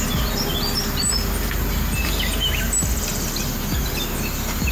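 Outdoor ambience: small birds chirping in short scattered calls over a steady low rumble.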